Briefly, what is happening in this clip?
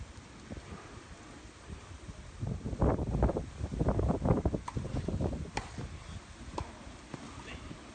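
Wind buffeting the microphone.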